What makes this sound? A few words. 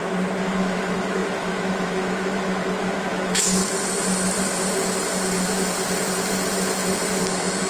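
welding arc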